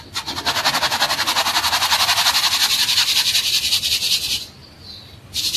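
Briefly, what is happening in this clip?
Metal mesh sieve of baking soda shaken fast.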